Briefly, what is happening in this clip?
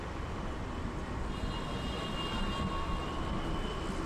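Steady low rumbling background noise.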